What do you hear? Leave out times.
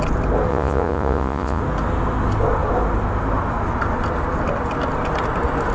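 Steady low hum of distant traffic.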